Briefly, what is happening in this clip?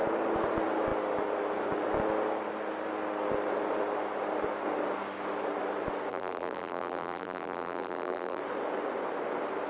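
Electric motor and propeller of a radio-controlled foam seaplane heard from its onboard camera.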